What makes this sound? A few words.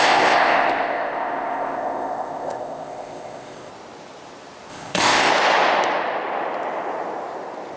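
pistol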